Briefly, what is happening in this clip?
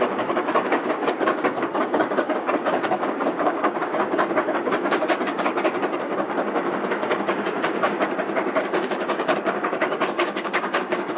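Two QJ-class steam locomotives pulling a heavy freight uphill, their exhausts beating hard in a rapid, steady rhythm as they work the grade.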